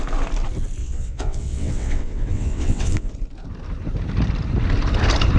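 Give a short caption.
Wind rushing over an action camera's microphone as a mountain bike rides fast down a dirt bike-park trail, with tyre noise on the dirt and short rattles and knocks as the bike hits bumps.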